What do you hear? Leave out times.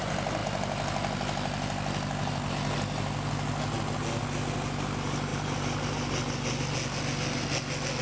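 Farm tractor's diesel engine working hard under load, pulling a weight-transfer sled, running steadily and loud.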